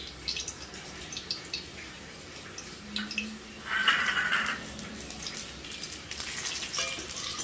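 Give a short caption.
A metal slotted spoon clinking and scraping against an aluminium kadai while bay leaves and radhuni seeds are stirred in hot oil, over a faint frying sizzle.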